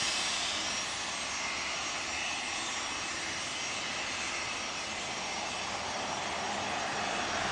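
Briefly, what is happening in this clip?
Embraer Legacy 500 business jet taxiing, its twin Honeywell HTF7500E turbofans running steadily at low power.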